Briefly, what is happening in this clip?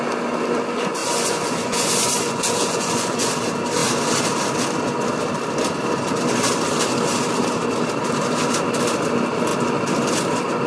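Aluminium foil crinkling and crackling in short bursts as it is pressed down over a foil pan, over a steady low mechanical hum.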